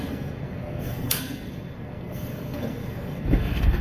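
A vehicle engine's low steady rumble in a shop, with two sharp clicks in the first half; about three and a half seconds in the rumble turns much louder and closer.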